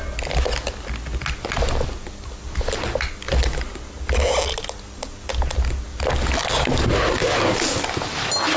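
Handling noise as a puppet and its cloth robe are moved: irregular knocks, clicks and scraping rustles over a low rumble.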